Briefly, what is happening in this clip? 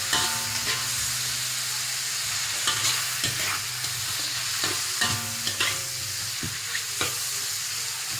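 Diced meat and shrimp sizzling as they are stir-fried in an aluminium wok, the metal spatula scraping and clinking against the wok.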